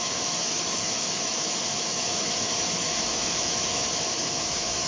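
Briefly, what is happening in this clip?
Large extrusion blow moulding machine running: a steady, unbroken whirring hiss with a faint steady tone underneath.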